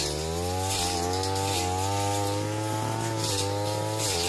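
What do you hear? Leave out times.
Backpack brush cutter running.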